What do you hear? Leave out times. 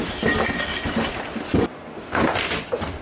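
Hard kitchen items clinking and knocking together in an irregular clatter as someone rummages along the counter.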